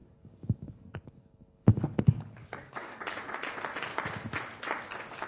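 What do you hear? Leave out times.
Audience applause for a finished talk. A few scattered knocks come first.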